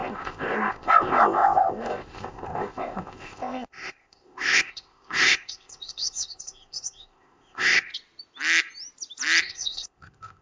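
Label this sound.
dog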